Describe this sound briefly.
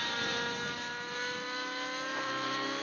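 Nitro glow engine of a Rave ENV 90 radio-controlled helicopter running hard in aerobatic flight. Its pitch keeps rising and falling, with a few sharp swoops.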